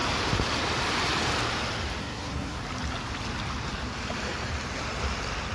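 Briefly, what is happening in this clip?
Small waves washing onto a rocky, pebbly shore, with wind rumbling on the microphone. Three short knocks stand out.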